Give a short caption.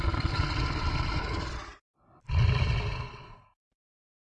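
Lion roaring.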